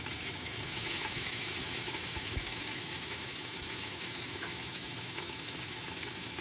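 Lemongrass, shallots, galangal, dried chilies and kaffir lime leaves sizzling steadily in hot oil in a stainless steel wok.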